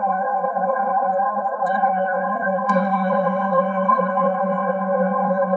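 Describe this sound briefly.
Metal singing bowls ringing together in sustained, overlapping tones, the lowest with a steady wobble.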